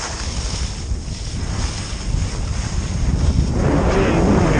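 Wind buffeting a skier's camera microphone while skiing downhill, with skis hissing over the snow; the hiss swells near the end, as in a turn.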